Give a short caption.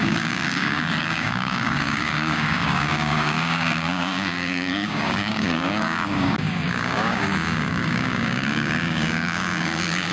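MX2-class motocross bike engines racing round the track, revving up and down over and over as riders accelerate, shift and back off for jumps and corners.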